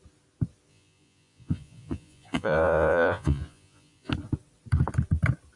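Computer keyboard keystrokes: a few separate clicks, then a quick run of keystrokes near the end. About halfway through there is a short hum from the typist.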